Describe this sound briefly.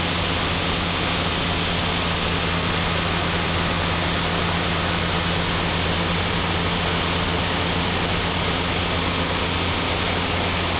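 Steady drone of the Dyke Delta's Mazda rotary engine and propeller in flight, heard through the aircraft's comm system.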